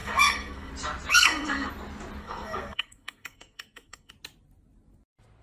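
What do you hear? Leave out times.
Small poodle puppy yipping.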